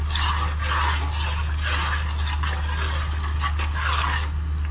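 A metal spoon stirring rice in liquid in an aluminium cooking pot, scraping and sloshing against the pot in repeated strokes about twice a second, over a steady low hum.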